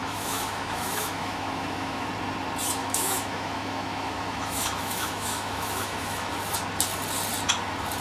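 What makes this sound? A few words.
servo motor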